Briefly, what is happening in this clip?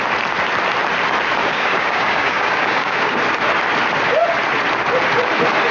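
Studio audience applauding steadily.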